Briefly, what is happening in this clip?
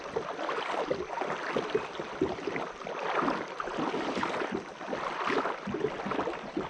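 Close, continuous rush of river water, rippling and splashing unevenly with many small irregular surges.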